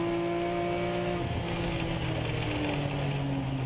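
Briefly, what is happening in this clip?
BMW Z4 M Coupe race car's 3.2-litre straight-six heard from inside the cockpit.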